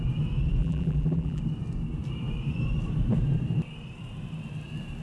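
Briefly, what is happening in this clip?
Motorized sofa on a Boosted electric-skateboard drive rolling over asphalt: a low wheel-and-road rumble with a steady high electric-motor whine.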